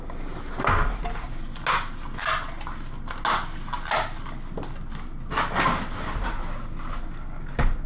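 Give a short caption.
Cardboard hobby box being opened and handled: sliding and scraping of cardboard with about a dozen sharp taps and knocks as the lid comes off and the small boxed packs are set down and lifted out.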